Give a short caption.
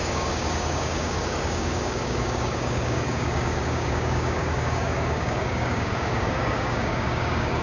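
Two Siemens Charger diesel locomotives running while the train stands at the platform: a steady low engine rumble and hum.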